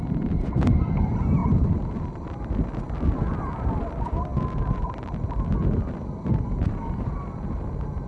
Binckhorstlaan, Den haag
White box, with water, contact mics